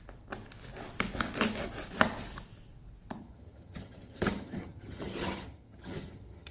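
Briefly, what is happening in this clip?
Packing tape on a cardboard shipping box being slit with a folding pocket knife and torn, and the cardboard flaps scraping and rustling as the box is pulled open. The sounds come in irregular rasps.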